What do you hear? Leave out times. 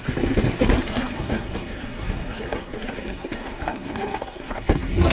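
Mountain bike riding down a rough, rocky trail: tyres running over dirt and rock, the rear hub's ratchet clicking while coasting, and rattling from the bike, with louder jolts a few times.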